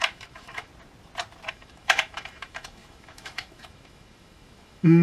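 Irregular light clicks and taps of hard plastic as a DJI Phantom quadcopter's body is turned over in the hand. Near the end a loud voice sets in.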